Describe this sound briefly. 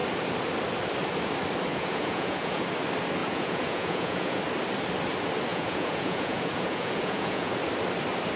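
Steady rushing of flowing river water, an even hiss without breaks.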